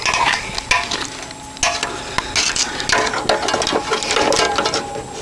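Close handling noise: irregular clicks, scrapes and rubbing from a hand and fingers moving right against the microphone, with a few sharper taps scattered through.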